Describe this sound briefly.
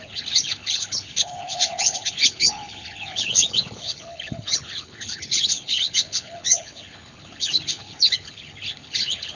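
A flock of budgerigars chirping and chattering in rapid, overlapping high notes, with a few lower whistled notes now and then.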